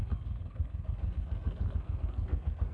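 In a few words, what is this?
dump truck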